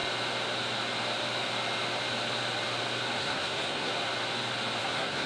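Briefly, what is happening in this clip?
A few light knocks of hand handling on the machine.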